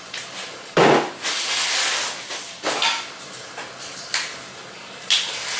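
Kitchen handling sounds: a loud clunk about a second in as a glass storage canister is set down on a counter, then rustling and a few lighter knocks.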